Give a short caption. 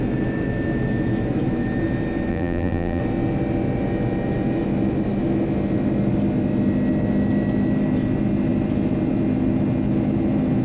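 Cabin noise inside a Boeing 767-300ER in the climb: a steady jet engine drone with rushing air.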